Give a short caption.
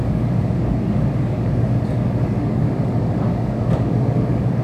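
Steady running noise inside the passenger cabin of a Kyushu Shinkansen N700-series train pulling out of a station and gathering speed.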